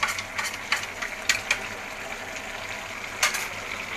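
Chickpea curry simmering in a pan, a steady low bubbling hiss with a few scattered sharp clicks and taps, the loudest about three and a half seconds in.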